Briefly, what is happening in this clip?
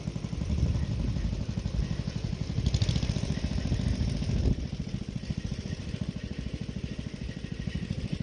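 1968 Wheel Horse garden tractor's engine running steadily while mowing grass.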